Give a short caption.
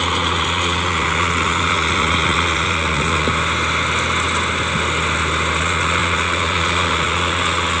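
Kuldeep 932 self-propelled combine harvester running steadily while cutting and threshing wheat.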